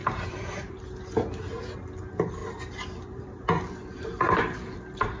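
Wooden spoon stirring chunky chili in a square nonstick pan, with scattered light knocks and scrapes against the pan, the loudest cluster about four and a half seconds in.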